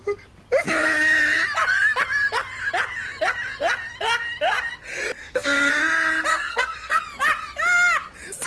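Loud laughter in rapid repeated bursts, after a short break about half a second in.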